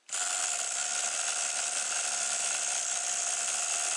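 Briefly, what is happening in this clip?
Glow-fuel engine of a Tamiya TGX 1/8 nitro RC car: a few light clicks.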